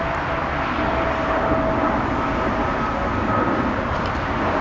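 Boeing 777 jet engines running, heard as a steady loud rumble with a faint whine.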